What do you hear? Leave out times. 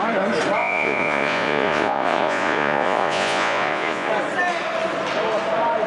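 Several people talking at once, voices overlapping in an indoor ice rink.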